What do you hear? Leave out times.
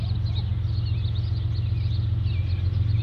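A large engine running with a steady low drone that slowly grows louder, with birds chirping and calling over it.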